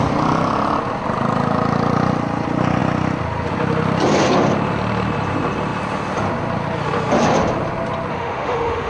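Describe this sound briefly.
Farm tractor engine running under working load, its pitch rising and falling.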